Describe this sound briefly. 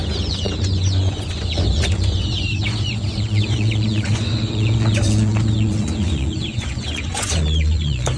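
A brood of young KUB native chickens peeping constantly with quick, high, falling cheeps.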